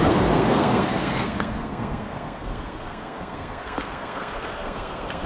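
Sea waves breaking and washing up the shore. One surge comes at the start and fades away, and another builds near the end, with wind rumbling on the microphone.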